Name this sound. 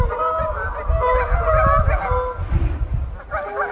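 goose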